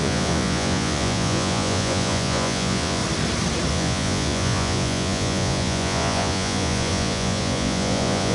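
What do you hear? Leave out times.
A steady rushing noise with a low hum underneath, unchanging in level throughout.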